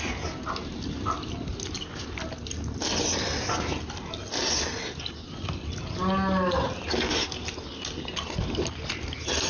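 Two people eating water rice with their hands from steel plates: soft chewing and wet squishing of rice, with scattered short smacks and clicks. A short pitched sound sounds once about six seconds in.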